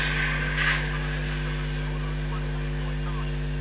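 Steady electrical mains hum with a faint hiss under it, and a small faint noise about a second in.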